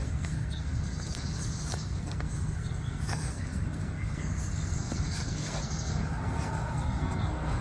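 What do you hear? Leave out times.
Outdoor ambience.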